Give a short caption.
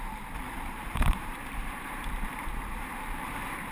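Wind rushing over the microphone of a bike-mounted GoPro HD Hero2 and the rumble of tyres on gravel, growing louder as the bike picks up speed downhill.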